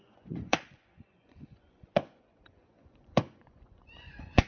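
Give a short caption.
Firewood being split with an axe.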